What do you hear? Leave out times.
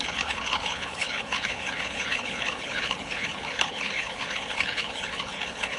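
Metal spoon stirring fast around a stainless saucepan, a steady rapid scraping and clinking, as butter is beaten into a wine and veal-stock reduction instead of with a whisk.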